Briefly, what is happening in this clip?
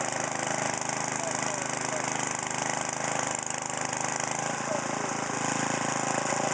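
Husqvarna DRT900E rear-tine tiller running under load as its tines dig through sod and soil. The engine runs steadily.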